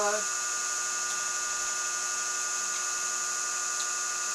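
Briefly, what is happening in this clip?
Steady electrical hum with several fixed tones, low and high, laid over each other at an even level.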